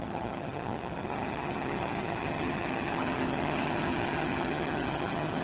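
A Transjakarta city bus running past in street traffic: a steady rumble of engine and road noise.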